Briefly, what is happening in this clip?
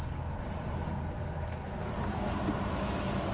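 Semi truck's diesel engine and road noise from inside the cab while driving on the highway.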